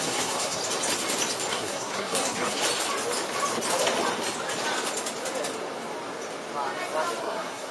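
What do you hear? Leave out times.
Cabin noise of a King Long KLQ6116G city bus under way: the engine and road noise run steadily, with many small rattles and clicks from the body and fittings.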